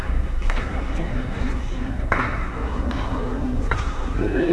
Berlin: Vermessungspunkt Friedel- / Pflügerstraße - Klangvermessung Kreuzkölln ::: 11.05.2013 ::: 03:08
11 May 2013, ~03:00